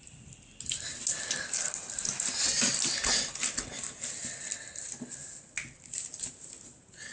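Slime being squeezed and pulled between the fingers, giving quick small clicks and crackles that start about half a second in and thin out near the end.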